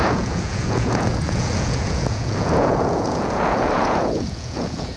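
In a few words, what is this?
snowboarding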